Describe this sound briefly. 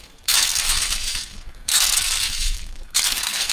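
Loose river rock being scraped and shifted with a long-handled hand tool, stones clinking and grating.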